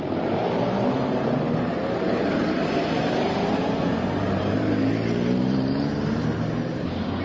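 Motor vehicle engine pulling away and driving on, its pitch rising as it gathers speed, over a steady rushing road noise.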